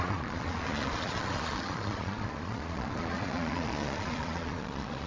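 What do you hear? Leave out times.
Road traffic on rain-wet city streets: tyres hissing on wet pavement.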